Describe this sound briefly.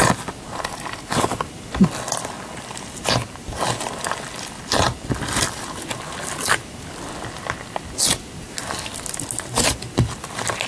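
Clear slime mixed with eyeshadow, glitter, clay and small plastic parts being squeezed and kneaded by hand, giving irregular sticky pops and crackles.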